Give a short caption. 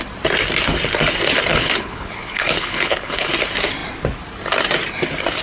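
Thick chocolate brownie batter being stirred by hand with a spoon in a plastic mixing bowl: irregular scraping and clicking of the spoon against the bowl's sides.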